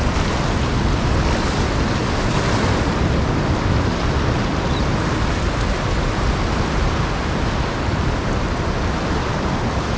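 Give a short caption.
Surf washing up on a sandy beach.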